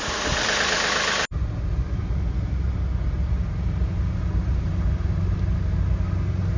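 A car's engine and road noise while driving: a steady low rumble, after a loud hiss that cuts off suddenly about one and a half seconds in.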